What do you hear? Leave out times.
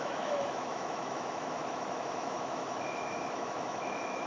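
A heavy truck's engine runs steadily.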